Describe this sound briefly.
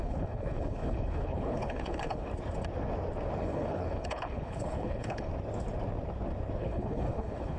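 UTV (side-by-side) engine and drivetrain running steadily at cruising speed on a smooth dirt road, mixed with tyre and road noise.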